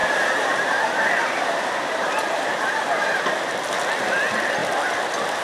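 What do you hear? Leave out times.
Pond fountain jets splashing into the water, a steady rush, with scattered distant voices of children and adults over it.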